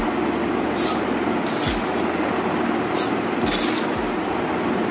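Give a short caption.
A spoon clinking and scraping against a cup and a plastic blender mixing jar as sugar is spooned in: about seven short, sharp clinks at uneven intervals over a steady hiss.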